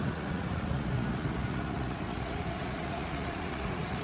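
Ford 6.7-litre Power Stroke V8 diesel idling steadily in a 2015 F-550 bus.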